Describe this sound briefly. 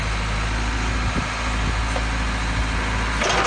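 Caterpillar 428 backhoe loader's diesel engine running steadily as the machine moves off.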